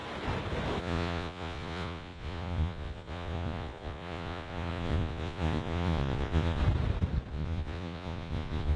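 Small waves washing onto a sandy beach, with wind buffeting the microphone in uneven low gusts.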